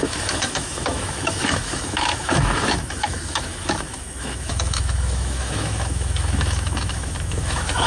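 Flat-blade screwdriver clicking and scraping against the metal inside a Holset HX35 turbo's compressor inlet while prying at the silencer ring's retaining wire. About four and a half seconds in, a low steady rumble sets in under the clicks.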